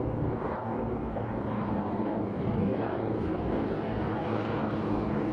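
Comeng electric multiple unit train running into the platform, its motors and wheels on the rails making a steady rumble that grows louder as it nears.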